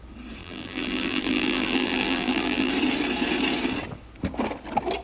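Hand ice auger drilling through lake ice about 8–10 cm thick: the blades scrape steadily for about three and a half seconds, then stop suddenly, followed by a few knocks and clicks.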